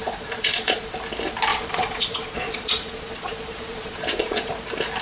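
Close-up mukbang eating sounds from a saucy seafood boil: irregular wet smacks and squishes mixed with short sharp clicks and crackles of shell being handled, the loudest crack about three seconds in.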